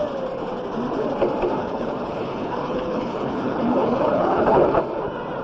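Forklift running among the factory machinery: a motor whine that slowly rises and falls over a steady mechanical din, with a few knocks about four and a half seconds in.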